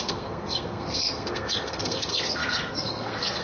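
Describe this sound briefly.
Eurasian tree sparrows chirping.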